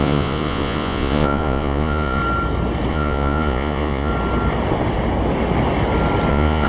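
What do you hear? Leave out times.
Diesel engines of mobile cranes and site machinery running.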